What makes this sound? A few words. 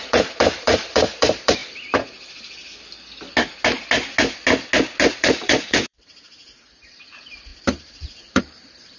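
bamboo chopping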